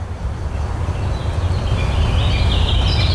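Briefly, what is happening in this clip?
A faint ambient soundscape: a steady low rumble with many birds chirping in quick, overlapping calls.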